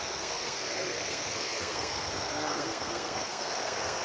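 Waterfall and its stream rushing steadily over rocks.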